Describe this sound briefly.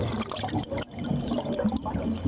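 Scuba regulator breathing heard underwater: a continuous gurgling rush of bubbles.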